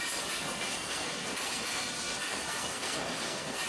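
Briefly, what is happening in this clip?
Long freight train of oil tank wagons rolling past close by: a steady, loud noise of steel wheels running on the rails, with no let-up.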